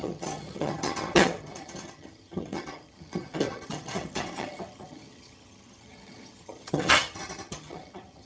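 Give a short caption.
Multi-tool saw blade cutting into a small block of scrap wood.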